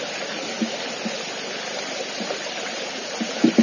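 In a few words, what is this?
stream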